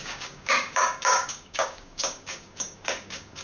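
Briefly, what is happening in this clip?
A spoon stirring and tossing chopped pomelo with spices in a stainless steel bowl.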